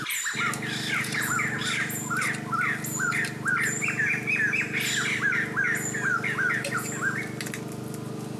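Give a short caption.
Small birds chirping in quick repeated series, in several bouts, over a steady low hum.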